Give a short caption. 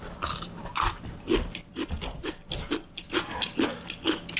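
Close-miked mouth sounds of a person chewing soft, saucy wide-noodle cream pasta: wet chewing and lip smacks, with many irregular sharp clicks.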